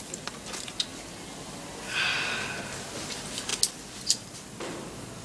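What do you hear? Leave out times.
Small handling sounds in a room.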